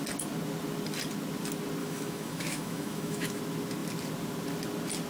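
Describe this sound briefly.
Loose plastic LEGO bricks clicking against each other as a hand rummages through a pile of pieces.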